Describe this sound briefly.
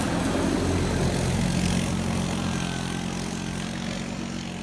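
Goes 520 quad's engine, heard up close from on board, revving up and down again and again as the throttle is worked.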